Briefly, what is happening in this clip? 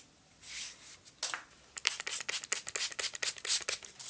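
Sandpaper rubbed quickly back and forth over a cleaver's epoxy resin handle, in runs of fast scratchy strokes broken by several short pauses.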